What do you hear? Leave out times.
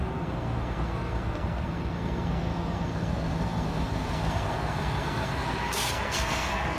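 Trucks driving around a construction site.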